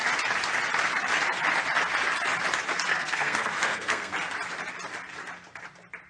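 Live workshop audience applauding, a dense patter of many hands clapping that thins out near the end and then cuts off abruptly.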